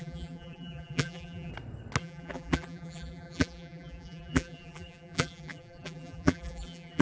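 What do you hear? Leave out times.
Basketball bouncing on an outdoor hard court: about nine sharp bounces, unevenly spaced, as the ball comes down from a shot and is dribbled.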